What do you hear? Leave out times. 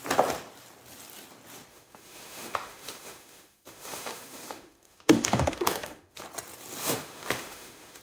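Plastic bags rustling and crinkling as packages of meat are lifted out of a freezer basket and dropped into a bag, with sharp thuds of packages landing.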